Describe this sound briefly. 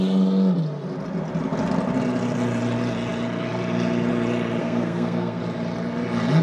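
Hamann Lamborghini Aventador's 6.5-litre V12 just after starting.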